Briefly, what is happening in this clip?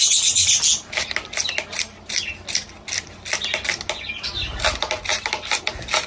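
Caged budgies and lovebirds chirping and chattering, with rapid wing flutters as they are misted with water.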